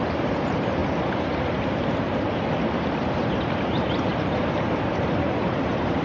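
Steady rushing of a stream, an even flow of water noise with no breaks.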